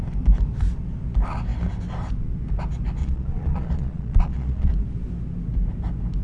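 Pen stylus scratching and tapping on a drawing tablet in short handwriting strokes, over a low steady hum.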